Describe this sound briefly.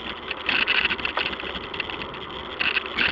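Bicycle rolling along a paved promenade, picked up by the Rollei Racy HD+ action camera riding with it: a steady rolling noise with repeated bursts of rattling and clicking as the bike goes over the paving.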